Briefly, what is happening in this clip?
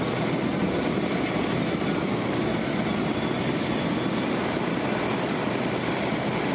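DT-75 crawler tractor driving in high gear, its SMD diesel engine running steadily under load together with the clatter of its steel tracks, heard from the cab.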